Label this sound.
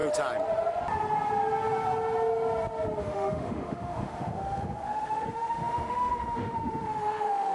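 siren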